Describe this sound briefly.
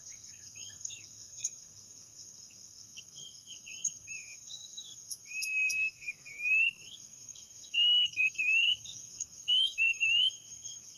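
Small birds calling over a steady, high insect drone.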